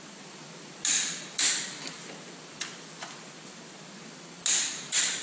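Torque wrench clicking at its set torque on the cylinder-head bolts of a Detroit Diesel 3-53T: the bolts reaching torque in the stepped tightening sequence. Two pairs of sharp metallic clicks, each pair about half a second apart, about a second in and again about four and a half seconds in, with a few faint ticks between.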